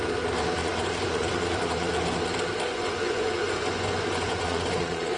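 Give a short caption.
Precision Matthews PM-727M milling machine running steadily.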